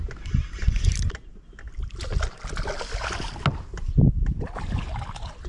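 A hooked bass splashing and thrashing at the surface beside the boat as it is fought in and grabbed, with a few sharp knocks of handling on the boat.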